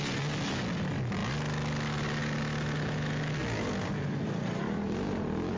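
ATV engines running and revving, the pitch rising and falling, with a steady held note for about two seconds in the middle.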